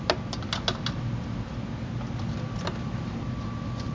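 Clinks and light taps of a metal funnel being lifted out of a transmission fill tube, several sharp ones in the first second and a few more later, over a steady low hum.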